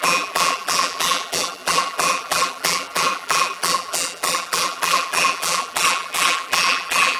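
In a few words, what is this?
hammer on anvil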